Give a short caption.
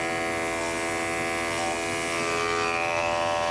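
Small airbrush compressor running with a steady buzzing hum.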